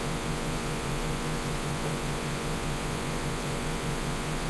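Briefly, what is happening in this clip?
Steady electrical hum and hiss.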